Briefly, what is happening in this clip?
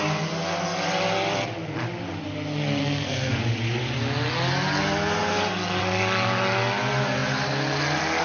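Demolition derby cars' engines revving hard, their pitch rising and falling again and again. Loud and continuous.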